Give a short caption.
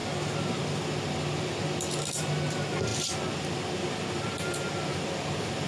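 Small metal parts and tools handled on a workbench: a few light, separate clicks and clinks scattered over a quiet room.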